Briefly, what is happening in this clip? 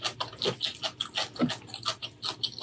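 Close-miked chewing of a mouthful of stir-fried spicy mustard greens and rice.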